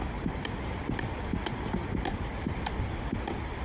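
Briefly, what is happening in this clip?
Field hockey stick tapping a ball into the air over and over, the ball bouncing on the artificial turf between touches.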